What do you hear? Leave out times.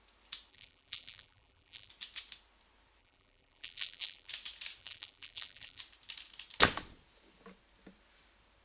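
Plastic pyraminx puzzle being turned fast in a speedsolve: bursts of rapid clicking and clacking from the twisting layers.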